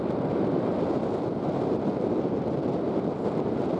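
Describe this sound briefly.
Wind buffeting the microphone, a steady rough rushing.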